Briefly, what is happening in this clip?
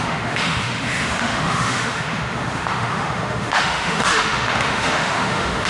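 Ice hockey play in an indoor rink: skates scraping the ice under steady spectator chatter, with about six sharp clacks of sticks and puck.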